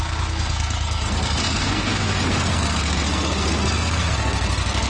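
Prodrive surface-drive mud motor running steadily just after starting, a low hum with fast regular pulsing that gets a little louder about a second in.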